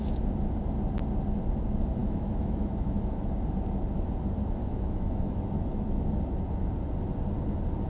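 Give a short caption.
Steady low rumble of a car driving slowly in town traffic: engine and road noise from the filming vehicle.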